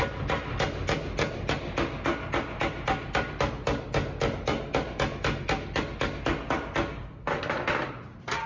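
A bumping body hammer with a white head tapping a 20-gauge sheet-metal fender panel laid over a leather beater bag: a steady run of light blows, about three or four a second, knocking dents and low spots out to smooth the panel. The hammering stops about six and a half seconds in and is followed by a brief rubbing sound and one last knock.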